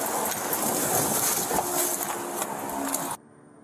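Loud rustling and scuffing against a police body camera's microphone as an officer grapples with a person in thick foliage. The noise stops abruptly a little over three seconds in, leaving a faint low hum.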